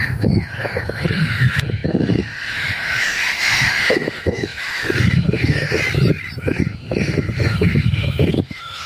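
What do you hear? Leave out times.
Ducklings peeping in a dense, continuous chorus of many overlapping high calls, with a low rushing noise underneath.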